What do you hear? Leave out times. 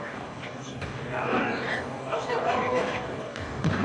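Basketball bouncing on a hardwood gym floor during a game, among voices of players and spectators calling out, echoing in the large gymnasium.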